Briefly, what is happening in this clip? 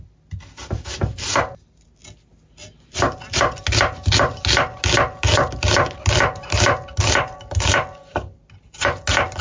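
Kitchen knife chopping onion on a wooden cutting board: a steady run of sharp strokes that speeds into rapid chopping in two stretches.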